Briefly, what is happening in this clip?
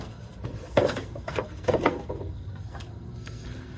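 A handful of short knocks and clunks from a car battery being handled and settled in its tray, with its cable terminal clamps being moved about.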